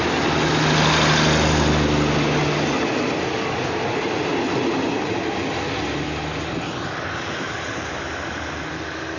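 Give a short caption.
SRT NKF-class diesel railcar train pulling out of a station.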